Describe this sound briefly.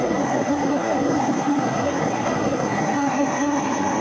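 McDonnell Douglas MD-11 freighter's three jet engines at taxi power as the aircraft taxis: a loud, steady rumble carrying a high engine whine.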